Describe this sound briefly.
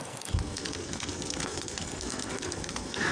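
Wood campfire crackling, with dense sharp pops and snaps.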